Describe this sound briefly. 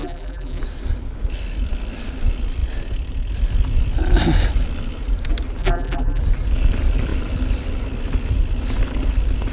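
2018 Norco Range full-suspension mountain bike descending a dirt singletrack: a steady low rumble of tyres on dirt and wind, swelling now and then, with a few sharp clattering knocks as the bike rattles over rocks.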